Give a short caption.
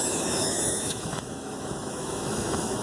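Steady roadside traffic noise: vehicles on the street nearby, heard as an even rushing hiss with no sharp events.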